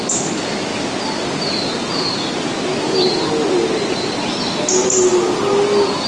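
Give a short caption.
Outdoor nature ambience of many small birds chirping, short high calls repeating throughout, with a few lower warbling calls, over a steady background hiss.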